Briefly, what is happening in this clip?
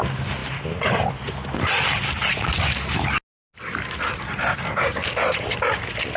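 Dogs panting and moving about, with short clicks and knocks among them.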